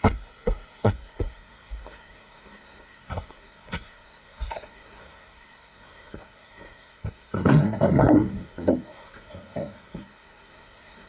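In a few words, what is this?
digging pole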